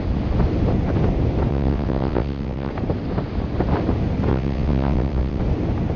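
Wind buffeting the microphone outdoors: a steady, loud low rumble with a dense crackling rustle over it.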